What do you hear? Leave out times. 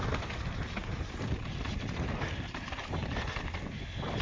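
Heavy wind buffeting on a helmet-mounted camera microphone while a mountain bike rides fast down a trail, mixed with the rumble of the bike over rough ground. The level rises and falls unevenly.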